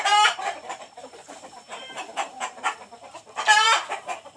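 Crossbred KUB × Bangkok kampung chickens giving two loud, short squawking calls, one right at the start and one about three and a half seconds in, with softer clucking between.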